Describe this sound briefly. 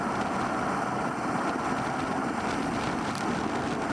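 Steady rush of wind and tyre noise from a bicycle moving at riding speed, picked up by a handlebar-mounted camera.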